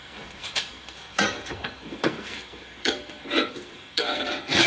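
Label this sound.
file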